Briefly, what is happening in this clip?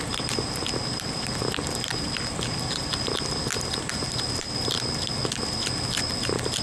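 Young Virginia opossum crunching dry cat food kibble: sharp crunches in quick clusters.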